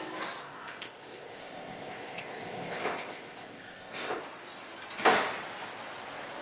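Metal spoon clinking and scraping against ceramic bowls while someone eats, a scatter of small clicks and knocks with a few brief high squeaks. One louder burst of noise comes about five seconds in.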